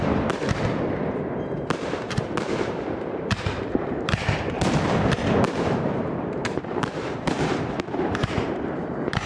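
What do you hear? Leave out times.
Aerial fireworks going off in quick succession.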